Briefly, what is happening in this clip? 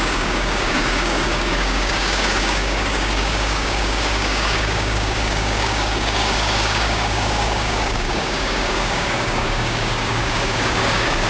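Truck engine running steadily under way, heard from inside the cab with tyre and road noise. A loud, deep hum shifts in pitch a few times as the speed changes.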